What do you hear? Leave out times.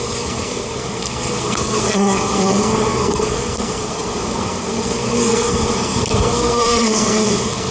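Honey bees buzzing in a steady hum around an opened hive, with louder buzzes swelling up a few times.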